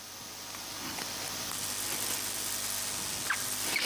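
Hiss of room noise that grows gradually louder, with a few faint ticks.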